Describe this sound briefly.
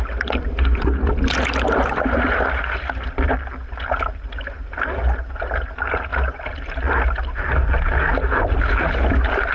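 Seawater splashing and sloshing around a surfboard as a surfer paddles prone, arm strokes slapping the water, over a steady low rumble.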